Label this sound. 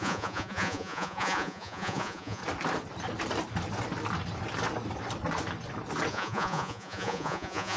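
footsteps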